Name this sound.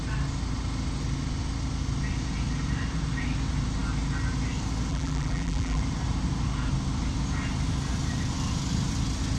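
locomotive engine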